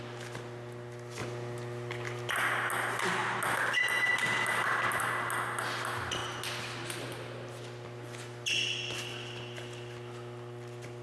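Table tennis rally: a ping-pong ball clicking back and forth off the rackets and table in quick succession, with a few short squeaks mixed in. The rally picks up about two and a half seconds in, and another run of hits comes near the end, over a steady low hum.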